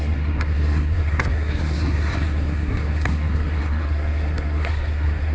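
Steady low rumble of distant traffic with a faint engine tone, and a few light clicks of leaves and stems being handled.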